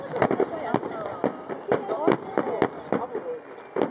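Aerial firework shells bursting in a rapid run of sharp bangs, about two a second.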